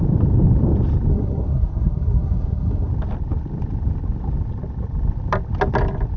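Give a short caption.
Wind buffeting the microphone, an uneven low rumble, over open sea.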